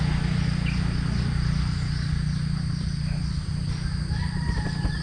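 Outdoor ambience: insects droning steadily over a constant low rumble.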